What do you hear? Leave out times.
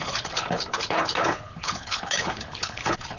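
Hand food-prep sounds.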